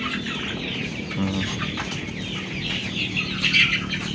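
A flock of young kampung chickens clucking and calling continuously as they feed. A cluster of louder calls comes about three and a half seconds in.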